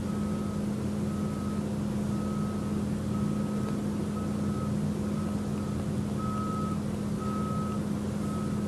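A faint, short high beep repeating a little faster than once a second over a steady low hum.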